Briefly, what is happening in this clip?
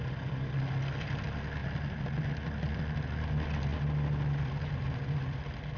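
Racing kart engine heard on board at race pace, its pitch and loudness dropping a few times as it slows for corners and rising again on the straights.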